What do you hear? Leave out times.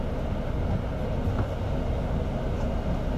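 Steady low rumble of idling city bus engines.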